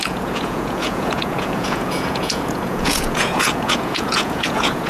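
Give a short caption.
Crispy fried chicken batter crunching as it is bitten and chewed.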